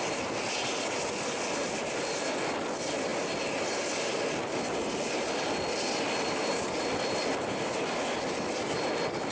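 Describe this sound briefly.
Steam-hauled excursion train behind locomotive Ja 1271 running at speed: a steady rushing noise of wheels on rail, with a faint high whine through much of it.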